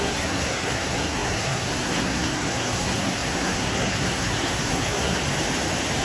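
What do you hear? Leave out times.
Steady rushing of a rocky mountain stream.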